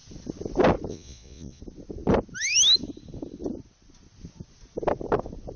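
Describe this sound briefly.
A quad bike (ATV) engine running steadily at idle.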